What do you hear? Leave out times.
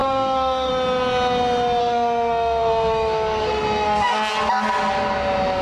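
Fire engine sirens wailing.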